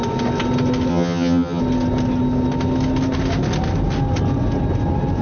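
Airliner cabin noise: a loud, steady rumble of engines and airflow, with a whine that rises in pitch about two and a half to three and a half seconds in.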